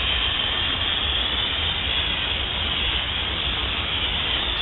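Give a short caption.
Steady hiss of steam jetting from an Optima DMF steam cleaner's wand as it is sprayed along a car's body, its tone shifting a little as the nozzle moves.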